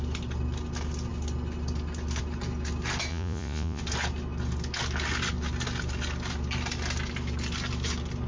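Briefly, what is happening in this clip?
Foil cream cheese wrappers crinkling and rustling as they are squeezed out, with scattered clicks and clinks against a stainless steel mixing bowl. A running microwave oven hums steadily underneath.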